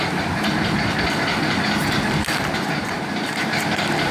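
Handling of a cardboard phone box and its accessory tray, with a sharp click a little past halfway and a few fainter ticks, over a steady background noise.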